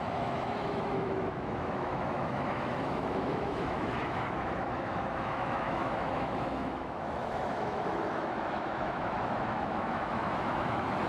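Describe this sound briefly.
Steady motorway traffic noise of lorries and cars driving past below: continuous tyre noise on the road surface with the lower running sound of truck engines underneath.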